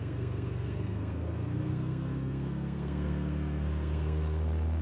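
Can-Am Defender HD10 XMR side-by-side's V-twin engine pulling away in four-wheel drive with the rear differential locked, heard from inside the cab; its note rises about two seconds in, then holds steady.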